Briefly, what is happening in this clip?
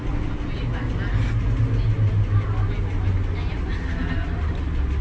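Cabin sound of a NAW trolleybus on the move: a steady low rumble from the running gear and tyres on the road.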